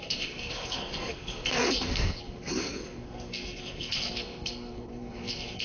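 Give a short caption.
Small dog running on carpet, with light, irregular clinking and clicking throughout.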